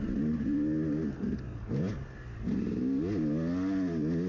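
Yamaha YZ250 two-stroke dirt bike engine revving under hard riding, pitch climbing and falling as the throttle works; it drops off the throttle about two seconds in, then revs up sharply and pulls hard again.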